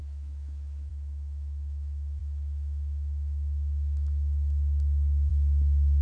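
Paiste Mercury planet gong made to sing by a friction mallet rubbed over its face: one deep, sustained hum that swells steadily louder, with higher overtones joining in towards the end.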